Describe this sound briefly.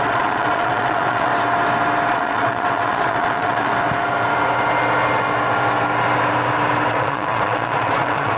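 Kingston HJ-1700 lathe's spindle and headstock gearing running at 950 RPM with an empty chuck: a steady whine of several tones.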